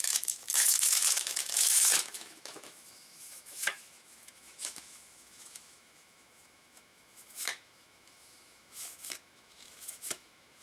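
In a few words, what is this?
booster pack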